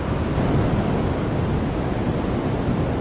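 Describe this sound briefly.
Waterfall's rushing water: a steady, even noise with no pitch.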